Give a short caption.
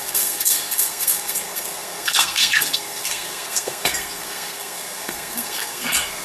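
Salt sprinkled by hand over raw crab pieces in a stainless steel bowl: a light, faint rattle of grains hitting the crab and the metal.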